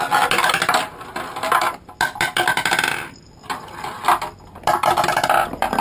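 A plastic ball rattling down the spiral ramps of a toddler's ball-drop tower toy: a fast clatter of clicks that comes in runs, the longest over the first three seconds, with shorter runs later.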